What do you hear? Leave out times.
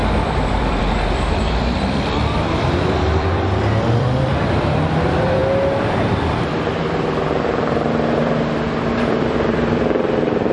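Street traffic: a steady wash of passing cars and other vehicles.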